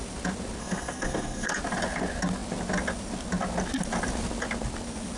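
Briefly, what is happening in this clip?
A screwdriver turning a screw through a metal drive bay into a hard drive, giving irregular clicks and ticks of metal on metal, over a steady low hum.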